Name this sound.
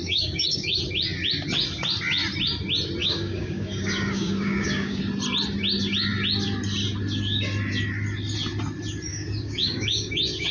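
bird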